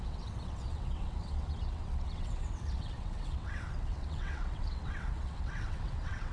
Panketal, Berlin - morning ambience
Panketal, river Panke (inaudible), morning ambience, distant traffic hum (6dB filter at 80Hz)
(Sony PCM D50, DPA4060)
Berlin, Germany, 14 February 2019, 08:20